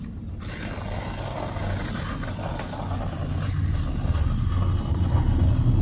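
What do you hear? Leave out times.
Aerosol can of shaving foam spraying foam into a mound on slime: a hiss over a low rumble.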